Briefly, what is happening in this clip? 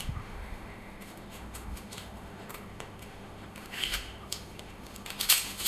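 Close-miked eating with the hand: soft wet squishing and chewing of rice and dal.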